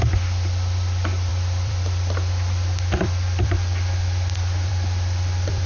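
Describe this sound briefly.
Computer keyboard keystrokes and mouse clicks while numbers are typed in.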